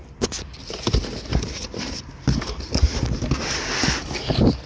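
Cardboard shipping box being opened by hand: irregular knocks and scrapes of the flaps, and a stretch of rustling from the bubble-wrapped contents a few seconds in.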